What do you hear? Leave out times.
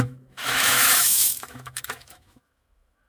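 A small shovel scraping and digging through dry soil and powder in a large round mixing basin, with crunching scrapes and knocks against the basin.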